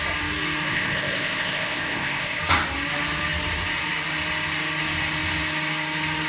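Small electric motors of combat robots running with a steady whine. There is one sharp knock about three seconds in.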